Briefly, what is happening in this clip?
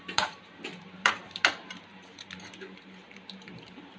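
A metal spoon clinking and scraping against a pan while stirring chicken in oyster sauce, over a steady hiss of the sauce cooking.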